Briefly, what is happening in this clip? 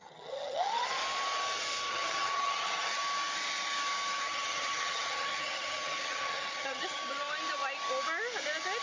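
Hair dryer switching on.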